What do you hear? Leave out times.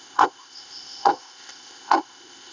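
Watercock calls.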